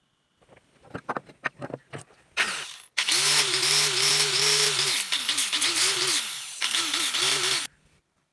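Small wooden blocks knocking and clicking as they are handled, then an electric angle grinder fitted with a sanding disc runs for about four and a half seconds, sanding a small block of wood. Its motor pitch dips and recovers as the disc is pressed into the wood, and it cuts off suddenly.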